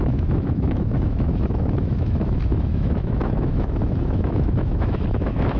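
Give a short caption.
Wind buffeting the microphone: a loud, steady low rumble with irregular crackle.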